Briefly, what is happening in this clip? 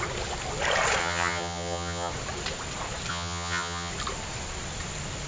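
Shallow ditch water splashing and trickling as a hand net and plant stems are moved through it.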